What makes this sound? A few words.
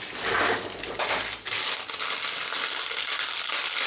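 plastic packaging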